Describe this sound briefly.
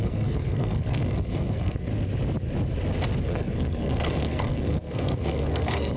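Honda GoldWing 1500's flat-six engine running on the move, heard under heavy wind buffeting on the microphone. The loud engine note rises and falls in slow pitch glides as the throttle changes.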